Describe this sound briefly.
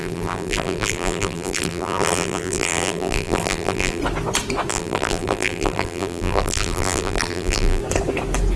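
Close-miked biting and chewing of mutton curry and luchi by hand.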